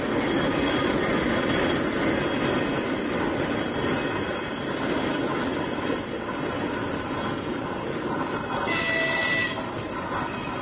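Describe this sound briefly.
EP2K electric locomotive and its passenger coaches approaching and rolling past on the rails: a continuous rumble and hiss of wheels on track that grows louder as the locomotive comes alongside.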